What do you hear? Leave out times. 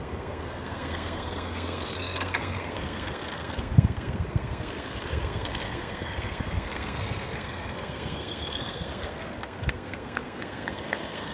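A small radio-controlled car's motor whining up and down in pitch as it drives around at a distance, with a few brief low rumbles on the microphone.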